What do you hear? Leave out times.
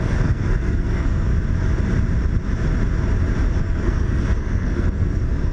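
Snowmobile running along at speed, its engine drone under a steady rush of wind noise on the helmet-mounted microphone.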